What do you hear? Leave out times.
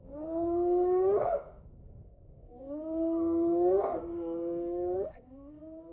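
Spotted hyena whooping.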